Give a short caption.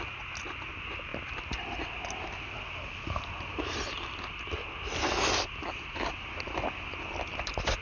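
People eating: chewing, with chopsticks and a spoon clicking and scraping against the cauldron lid, over a steady high hiss.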